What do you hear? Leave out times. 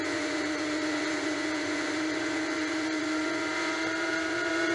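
Honda Magna motorcycle's V4 engine running steadily at highway cruising speed, heard from the handlebars as one steady droning tone over a rush of noise.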